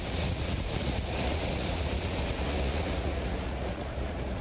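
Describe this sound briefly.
Smart Fortwo's small three-cylinder engine running on the move, its low hum shifting up and down in pitch, under heavy wind and road noise.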